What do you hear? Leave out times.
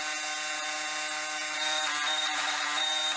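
Forging press running steadily, its motor and hydraulic pump giving a constant mechanical whine over a rushing noise as it presses a hot steel billet.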